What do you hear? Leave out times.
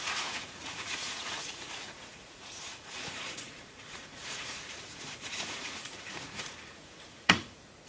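Paper towel rustling and rubbing as gloved hands wipe excess bluing off black steel sleeves.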